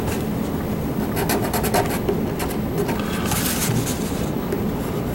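Marker tip scratching across drawing paper in a few short strokes with pauses between them.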